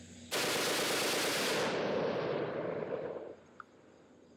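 HK51 short-barrelled 7.62 NATO machine gun firing a full-auto burst. It starts about half a second in and runs for about a second and a half, then the report dies away over the next second or so.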